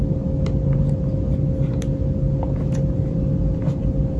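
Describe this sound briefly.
Light, irregular clicks and taps of fingers and nails on a glass screen protector and its plastic alignment frame, about ten in all, over a steady low electrical hum.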